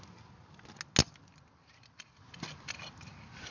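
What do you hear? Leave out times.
Handling noise: a few sharp clicks and small metallic rattles.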